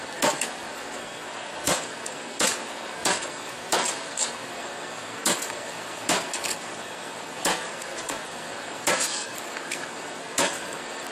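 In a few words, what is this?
cleaver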